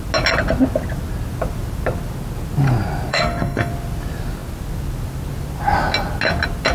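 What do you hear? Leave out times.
Lug wrench clinking against a car wheel's lug nuts as they are tightened by hand.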